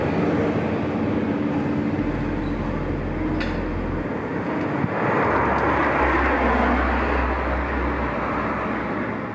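Road traffic going by, a steady rushing noise with a low hum under it. It swells louder from about five seconds in as a heavy vehicle passes close.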